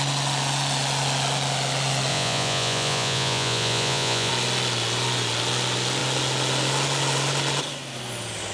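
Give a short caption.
International farm tractor's turbocharged diesel engine at full throttle, pulling a weight-transfer sled, with a high turbo whine over the steady engine note.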